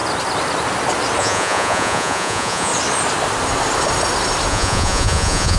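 Outdoor ambience: a steady background hiss with a few short bird chirps. Near the end a low rumble and a thin high whine build up, mechanical noise that the recordist took for someone doing metal work.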